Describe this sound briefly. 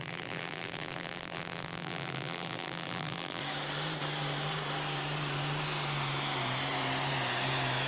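Turbocharged International 1066 diesel pulling tractor at full throttle under load, dragging the pulling sled.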